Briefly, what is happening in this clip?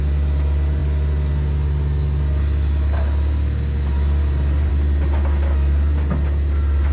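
Diesel engine of heavy equipment running steadily under load while the Beak concrete removal attachment works a concrete slab, with scattered knocks and scrapes of concrete breaking and shifting.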